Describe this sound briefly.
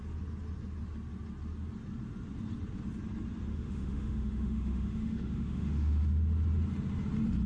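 Iveco Urbanway 12 Hybrid city bus running.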